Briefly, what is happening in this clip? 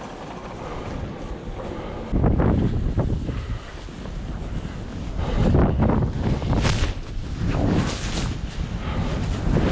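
Wind buffeting the microphone of a skier's body-mounted camera while skiing fast through deep powder: a loud, gusty rumble.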